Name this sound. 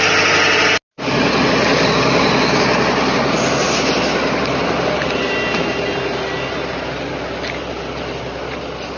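excavator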